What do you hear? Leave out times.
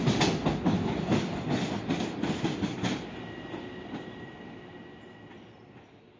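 LIRR electric multiple-unit train rolling along the platform, its wheels clicking rapidly over rail joints and switches with a faint steady squeal.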